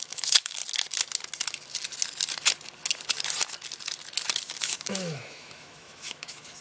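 Foil wrapper of a Yu-Gi-Oh! Hidden Arsenal 6 booster pack crinkling and tearing as hands rip it open and pull out the cards: a dense run of crackles that stops about five seconds in.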